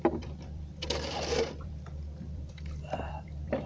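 A small engine runs steadily with a low, evenly pulsing hum. Over it come a sharp knock just after the start, a short rustle about a second in, and another knock near the end.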